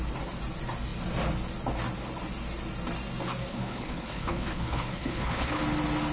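Wooden spatula stirring and scraping a thick masala in a nonstick kadai over a steady low sizzle, with light scrapes every second or so. A steady low hum joins near the end.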